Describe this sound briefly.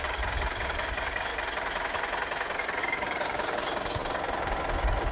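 Truck diesel engine idling steadily with the radiator cap off, circulating flushing water through a dirty cooling system.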